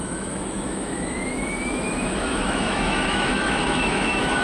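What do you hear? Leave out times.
Airbus A320 jet engines spooling up to takeoff power.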